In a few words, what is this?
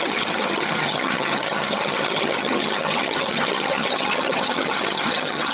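stream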